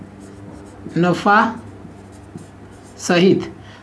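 Marker writing on a whiteboard, faint scratchy strokes. A man's voice breaks in twice with short utterances, about a second in and near the end, over a faint steady low hum.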